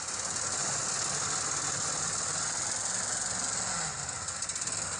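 Small engine of a tracked motor tow (motobuksirovshchik) running steadily, its pitch wavering slightly about midway.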